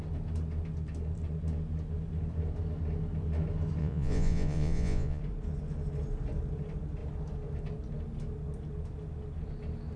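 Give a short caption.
Gondola cabin riding the lift's haul rope, heard from inside the cabin: a steady low rumble and hum with light ticks and creaks.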